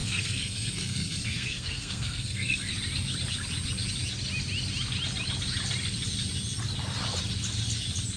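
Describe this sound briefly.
Outdoor ambience: birds chirping over and over with quick repeated calls, a steady high insect whine, and a steady low hum underneath, with now and then a soft knock.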